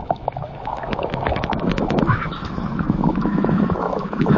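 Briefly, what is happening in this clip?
Muffled water noise picked up by a camera held under the surface: irregular surges of gurgling and sloshing, with many scattered sharp clicks.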